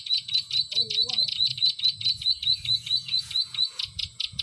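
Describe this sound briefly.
Young plain prinia (prenjak sawah) giving its rapid chattering 'ngeriwik' call.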